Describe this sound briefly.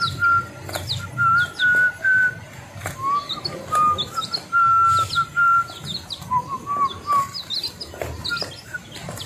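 Young chicks peeping in short, high notes while pecking at feed. Underneath runs a louder, sustained whistle-like tone that wavers and steps between a few pitches, over a low background hum.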